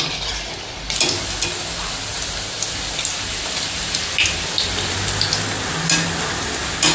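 Bread rolls deep-frying in hot oil with a steady sizzle, broken by a few sharp clicks as a wire skimmer knocks against the pan while the rolls are lifted out.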